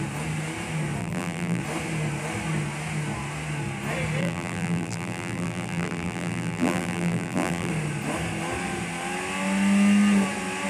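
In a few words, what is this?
car engine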